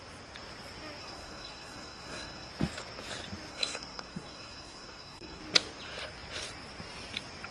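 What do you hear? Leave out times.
Steady high-pitched insect drone from the forest, with scattered soft clicks and mouth sounds of someone eating a soft fruit by hand.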